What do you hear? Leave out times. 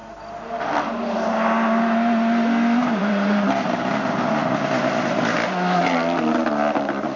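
Rally cars driven hard, one after the other. Each engine note climbs and drops repeatedly as the driver changes gear and lifts.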